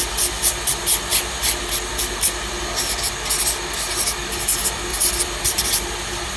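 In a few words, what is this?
pencil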